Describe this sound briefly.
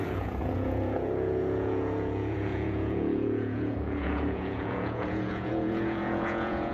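Winged sprint car with a crate engine running hard on its qualifying laps. The engine note rises and falls over and over as it goes around the oval.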